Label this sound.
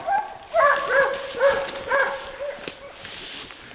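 dog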